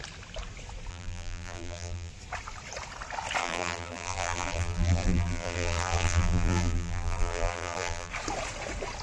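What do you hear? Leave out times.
Shallow muddy water splashing and sloshing as hands work through it inside a bamboo polo fish trap.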